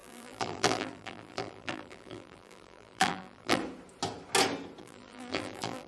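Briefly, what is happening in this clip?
Glass microwave turntable plate and its plastic roller ring clinking and knocking against the microwave cavity as they are fitted in.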